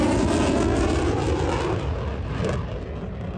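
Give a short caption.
F-35A Lightning II's single F135 afterburning turbofan engine roaring as the jet passes low overhead, fading steadily as it flies away.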